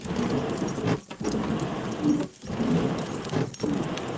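Large homemade hand bellows with leather flapper valves blowing air into a charcoal forge: a steady rush of air through the burning coals, broken by a short dip about every second and a quarter as each stroke changes.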